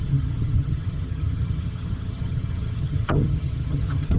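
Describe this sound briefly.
Irregular knocks and slaps on a small aluminum jon boat's hull over a steady rumble of wind on the microphone.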